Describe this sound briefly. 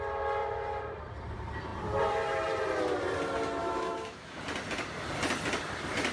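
Amtrak passenger train led by GE P42 diesel locomotives approaching and sounding its horn in the grade-crossing pattern: two long blasts, a short one, and a long one that drops in pitch as the locomotive passes.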